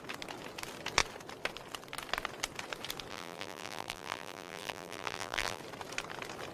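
Wood fire burning in a fireplace, crackling with irregular sharp pops and snaps over a soft steady hiss, one louder pop about a second in.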